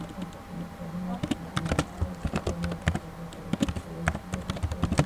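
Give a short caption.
Computer keyboard being typed on at an uneven, unhurried pace, single key clicks with short pauses between them, faint, over a steady low hum.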